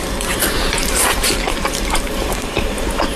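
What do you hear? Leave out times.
Close-miked eating sounds: a person biting and chewing soft braised eggs and sauce-coated zhajiang noodles, with many small wet mouth clicks.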